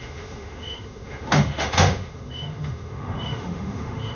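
Wheeled hospital overbed table being rolled and shifted across the floor, with a low rumble and two loud scraping knocks about one and a half and two seconds in. A patient monitor beeps a short high tone about once a second.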